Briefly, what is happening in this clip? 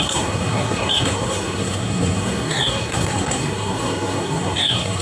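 Javan grey-throated white-eye (opior jawa) giving short, falling chip calls, about a dozen at irregular intervals.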